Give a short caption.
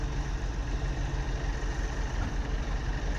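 A heavy diesel engine running steadily close by.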